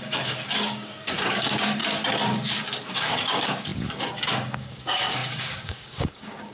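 Knocks and scrapes of a tall steel drum-type water geyser, built to fire on gas or wood, being shifted and twisted into place against a brick wall, with one sharp knock about five and a half seconds in.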